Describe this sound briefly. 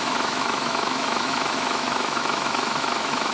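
Food processor motor running steadily, churning pumpkin and bulgur into kibbeh dough as the mixture binds together.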